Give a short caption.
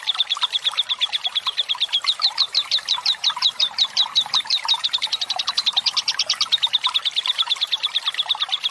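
Lovebird's long, rapid chattering trill (ngekek panjang): a fast, unbroken string of high chirps in long bouts.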